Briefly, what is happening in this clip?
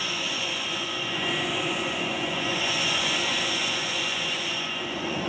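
Aircraft engines running.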